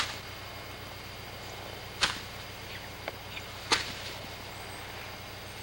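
A grazing horse makes three short, sharp rasping sounds about two seconds apart.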